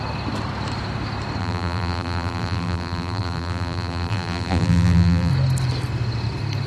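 Steady street background noise; about four seconds in, a vehicle's low engine hum comes up and holds steady.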